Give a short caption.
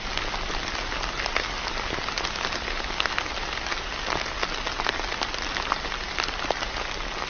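Steady rain falling, with many small drop ticks running through it.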